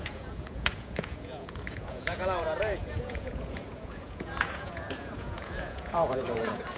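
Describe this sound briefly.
Men talking and calling out, with a few sharp knocks between the talk.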